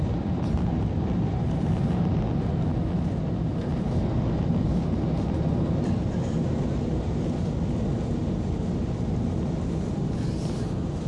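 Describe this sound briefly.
Airbus A380 cabin noise heard through the fuselage: a loud, steady low rumble of the airliner moving.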